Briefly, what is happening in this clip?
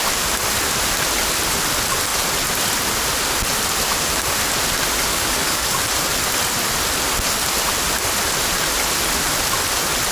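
Steady rain falling, an even high hiss of many fine drops that holds unchanged.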